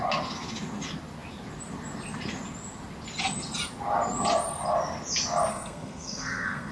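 Long-haired black-and-white cat chattering at birds: faint, short chirping calls, a few near the start and a busier run of them through the middle.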